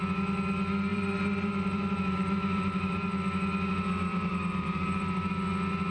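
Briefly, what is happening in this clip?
DJI Phantom quadcopter's motors and propellers running in flight, picked up close by the GoPro mounted on the drone: a loud, steady hum whose pitch wavers slightly as the motors adjust their speed.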